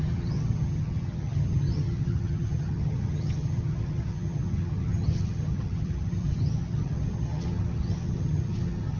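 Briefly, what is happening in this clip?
A bird calling over and over.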